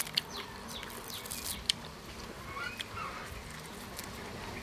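Crispy fried fish skin and flesh being pulled apart by hand, giving a few sharp crackles, most of them in the first half-second and one about two seconds in. Birds call now and then in the background.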